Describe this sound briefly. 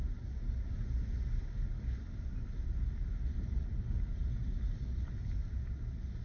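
Ford F-150 pickup truck driving slowly on a dirt road, heard from inside the cab: a steady, low engine and tyre rumble.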